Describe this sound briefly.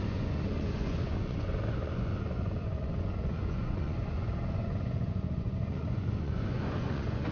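Motorcycle engine running under way, a steady low rumble whose pitch rises and falls a few times as the rider works the throttle.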